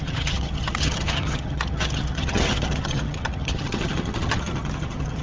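Heuliez GX 327 city bus engine idling as a steady low rumble while stopped, heavily overlaid by loud, irregular crackling and clicks.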